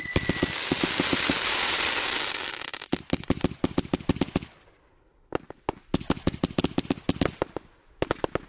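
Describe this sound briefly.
Kimbolton 'Accolade' 150-shot, 20 mm firework cake firing: rapid strings of tube launches and bursting shells.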